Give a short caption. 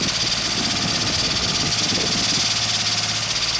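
Ditch Witch RT40 ride-on trencher's engine running steadily at an even speed, with a constant low hum.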